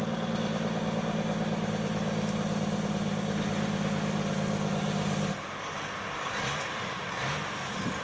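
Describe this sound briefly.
Diesel engine of a heavily loaded off-highway log truck pulling past.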